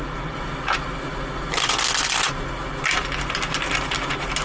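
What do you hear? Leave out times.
A deck of tarot cards being shuffled by hand: a steady run of light card clicks and flicks.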